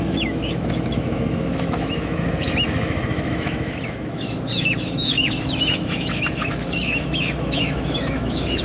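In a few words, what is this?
bird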